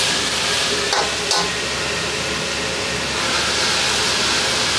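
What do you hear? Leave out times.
Noodles frying in oil in a wok, shallow-fried into a crisp noodle cake.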